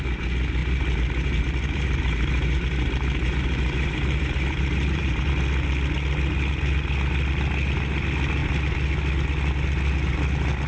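Boeing Stearman biplane's radial engine running steadily in cruise, heard from the open cockpit as a loud, even drone mixed with the rush of wind.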